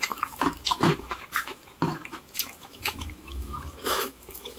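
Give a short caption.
A person chewing mouthfuls of curry rice close to the microphone, with irregular wet clicks and smacks.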